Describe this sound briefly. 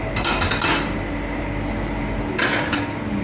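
Stainless steel bowls and stand-mixer parts clinking and knocking as they are handled.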